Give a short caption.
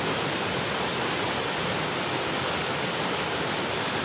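Small waterfall cascading over boulders: a steady, unbroken rush of white water.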